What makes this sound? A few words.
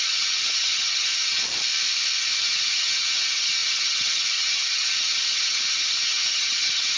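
milling machine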